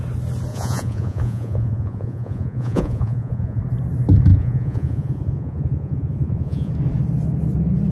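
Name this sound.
boat motor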